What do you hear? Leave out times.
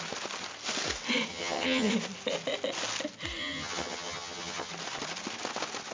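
Thin plastic bag holding instant coffee, sugar and hot water shaken hard and fast, a continuous crinkling rattle as the mixture is whipped into dalgona coffee foam.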